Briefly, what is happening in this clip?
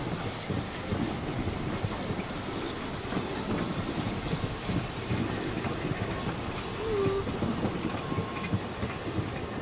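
A 750 mm narrow-gauge steam train running, its wagons rolling and clattering steadily along the track.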